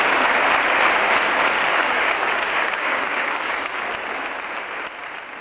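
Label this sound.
audience applause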